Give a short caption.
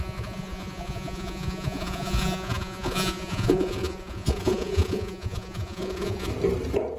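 Diesel engine of a Dynapac CP27 pneumatic-tyred road roller running with a deep, steady rumble.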